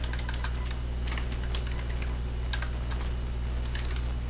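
Computer keyboard keys clicking irregularly as a word is typed, over a steady low hum.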